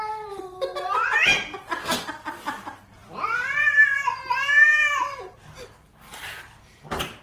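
Domestic cat giving two long, drawn-out yowling growls, the first rising in pitch at its end and the second wavering: a defensive growl at a stranger outside the window.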